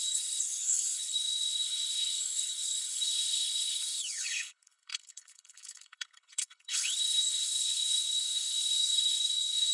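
Table-mounted router running steadily at full speed while the bit trims waste from a guitar neck tenon's cheeks held in a jig. It cuts off about four seconds in and winds down. A few clicks and rattles follow as the bit height is cranked up through the table, then the router starts again and runs up to speed about six and a half seconds in.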